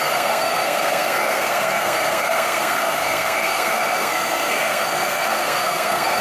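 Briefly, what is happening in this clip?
Handheld hair dryer running steadily at close range, an even blowing rush with a high motor whine, as it blows loose shedding hair out of a dog's thick coat.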